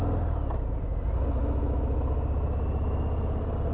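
Harley-Davidson Fat Bob's Milwaukee-Eight 107 V-twin engine running at steady cruising speed under the rider, a loud, even low-pitched pulsing.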